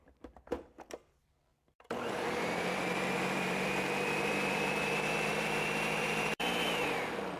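Countertop blender: a few light knocks as the jar is seated on the base, then the motor switches on abruptly and runs, puréeing cooked green chiles, onion and chicken broth. Its whine climbs slightly in pitch, breaks for an instant, then winds down with a falling pitch near the end.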